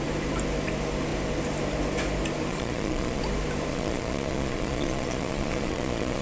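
Aquarium filter or pump running: a steady low hum with water churning and bubbling, and a few faint ticks.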